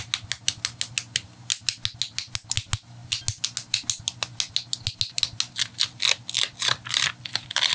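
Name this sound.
building bricks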